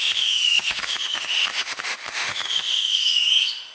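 Consumer firework cake firing: a steady high whistle, sinking slightly in pitch and breaking off once, over rapid crackling pops. It dies down about three and a half seconds in, with a last few sharp bangs near the end.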